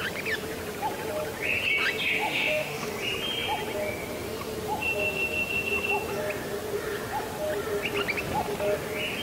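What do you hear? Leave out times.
Woodland birdsong: several birds chirping and trilling in bursts.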